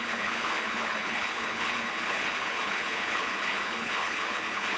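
Countertop blender running steadily at speed, its blades churning pineapple, cucumber, aloe vera and water into a thin, frothy smoothie.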